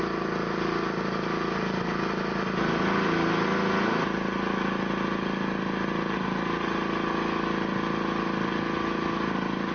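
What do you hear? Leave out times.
Small petrol engine of an IW Mauki H6.5 mole-control machine running steadily at a constant speed.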